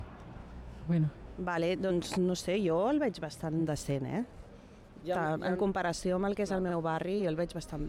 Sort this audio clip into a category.
Sound effects > Human sounds and actions